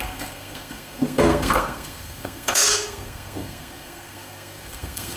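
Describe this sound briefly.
Round metal door knob and its latch rattling and clacking as a cat paws and grips at it.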